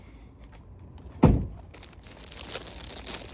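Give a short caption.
Kitchen prep sounds: scattered taps and clicks of utensils.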